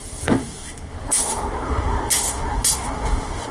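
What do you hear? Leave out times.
Air compressor running steadily while air is fed through a gauge chuck into a motorcycle tyre on an alloy rim.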